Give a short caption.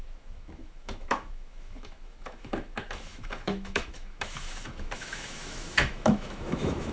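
A small sliding cabin window being worked open from outside: scattered knocks and rattles against the frame.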